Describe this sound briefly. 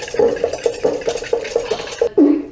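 Wire whisk beating raw eggs in a stainless steel bowl.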